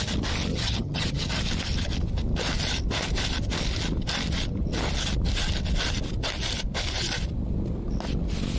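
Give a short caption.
Continuous rustling and scraping close to the microphone, from the phone being handled and brushed through grass, broken by many brief dips.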